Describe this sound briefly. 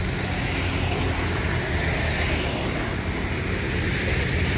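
A bus's diesel engine idling steadily, a low even rumble, with the hiss of road traffic swelling and fading over it.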